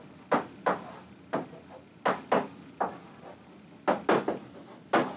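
Chalk writing on a chalkboard: a string of about a dozen short, sharp taps and scratches, unevenly spaced, as each stroke is made.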